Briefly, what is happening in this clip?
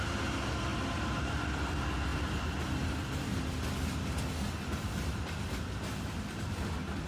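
Freight train passing close by.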